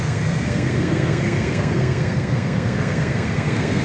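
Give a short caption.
Steady rumble of motor traffic, engines running without a break.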